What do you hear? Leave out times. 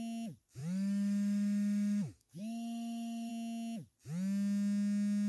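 Vibration motors of Samsung Galaxy A53 and A73 phones buzzing for an incoming call on vibrate.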